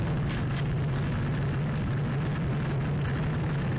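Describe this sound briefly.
Soapbox racer rolling downhill, heard through an onboard camera mounted beside its front wheel and coilover suspension: a steady low hum from the wheels and chassis with constant fine rattling and crackle, and no engine.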